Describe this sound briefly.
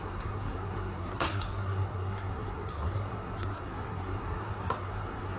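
A spoon stirring a pot of curry with long beans.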